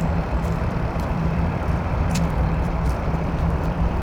Osaka, Kita, Sugaharacho, canal bank - resting man with a radio
recording on a water canal bank, pulsating, dense, continuous city ambience, sounds like a huge fan. passing boat, water splashing, construction workers, walking couples - suits, big sunglasses, hushed conversations words. suspicious glimpses at the recorder. and the gaijin phonographer. then a 180-degree turn. a few older man warming their bones in first blasts of spring sun. one of them listening to small, ultra lo-fi, portable radio. sudden bike roar from the bridge above strangles the relaxing, lethargic space and wraps and puts the recording to an end.